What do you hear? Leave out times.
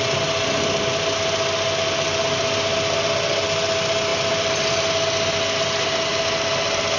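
Centre lathe running steadily during a plain turning cut on a metal bar: the motor and headstock gears give a constant hum with two held tones over an even mechanical noise.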